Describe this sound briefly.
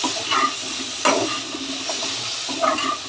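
Wooden spatula stirring raw papaya pieces in a metal kadhai, scraping and knocking against the pan, over a light sizzle of hot oil.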